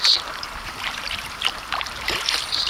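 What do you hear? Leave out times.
Kayak paddle strokes: the blades dip into the river with a light splash and trickle at a slow, even pace.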